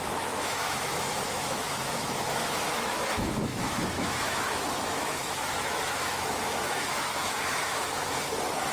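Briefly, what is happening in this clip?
High-pressure water jet spraying onto a Caterpillar 992K wheel loader's steel bucket and tyres: a loud, steady rushing hiss of water.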